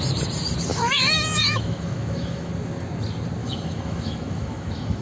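Calico cat giving a single meow about half a second in, its pitch wavering, over a steady low background hum.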